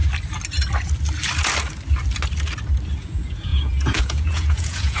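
A wooden stick jabbed and scraped into a muddy hole: two sharp knocks, about one and a half seconds in and about four seconds in, with faint crackling and scraping between them, over a steady low rumble.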